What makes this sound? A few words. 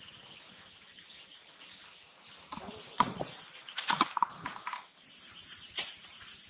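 insect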